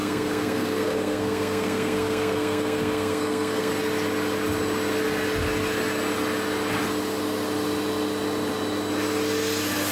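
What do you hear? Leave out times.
Red canister vacuum cleaner running steadily as its floor nozzle is worked over a tiled floor.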